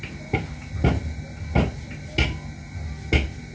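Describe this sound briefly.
Rolling pin knocking on the counter as roti dough is rolled out thin.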